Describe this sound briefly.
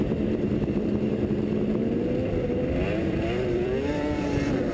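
Yamaha SRX 700 three-cylinder two-stroke snowmobile engine running through a loud racing exhaust can while riding.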